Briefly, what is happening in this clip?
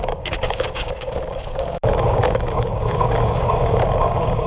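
Muffled, steady rumble of wind and tyres on a gravel and dirt trail, picked up by a mountain bike's action-camera microphone while riding.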